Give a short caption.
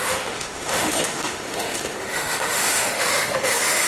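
A toy monster truck is rolled across carpet.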